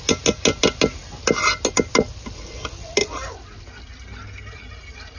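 A metal slotted spoon knocking sharply against the aluminium karahi, about nine quick knocks in two seconds and one more about a second later, as solid ghee is knocked off the spoon into the pan.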